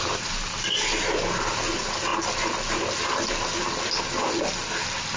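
Chopped onion and green chillies sizzling in hot oil in a karahi, with a metal spatula scraping and knocking against the pan every second or so as they are stirred.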